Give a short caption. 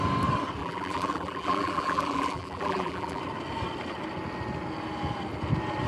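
Sur-Ron X electric dirt bike's motor and chain drive whining while riding.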